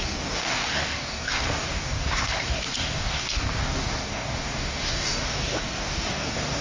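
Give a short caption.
Small splashes and sloshes of shallow water, scattered and irregular, as someone wades and hauls on a rope.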